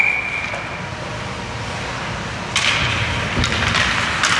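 A referee's whistle blows once, briefly, at the start. Then skate blades scrape and sticks and puck clack on the ice, with a single low thud.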